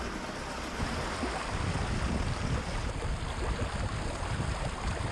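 Small meltwater stream rushing and splashing over rocks right beside the microphone.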